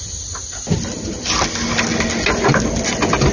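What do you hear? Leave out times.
Hammer tapping a steel rod set against the edge of the broken windshield glass in a JCB 3DX backhoe loader's cab frame, chipping the glass out: irregular sharp taps and clicks.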